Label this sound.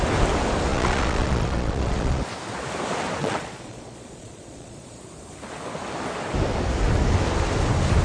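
wind and surf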